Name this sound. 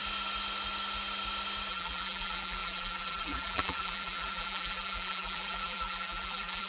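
metal lathe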